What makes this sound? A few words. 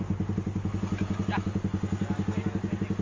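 motorcycle exhaust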